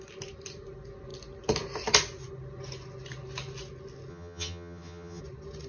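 Handheld lighter being clicked again and again to get it lit, with two sharp clicks close together about two seconds in and lighter ticks around them, over a faint steady hum.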